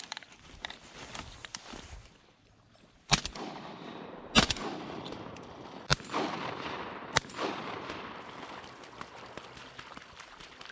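Four shotgun shots fired at ducks over about four seconds, the second the loudest, each trailing off in a fading echo.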